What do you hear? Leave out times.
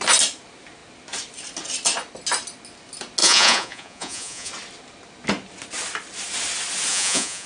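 Daikon radish being peeled with a hand peeler: a run of short, irregular scraping strokes.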